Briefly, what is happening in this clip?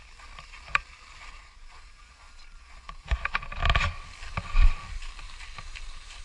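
Skis sliding over packed snow with wind rumbling on the camera's microphone, and scattered clicks.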